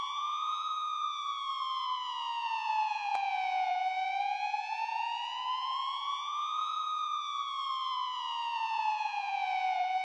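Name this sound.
siren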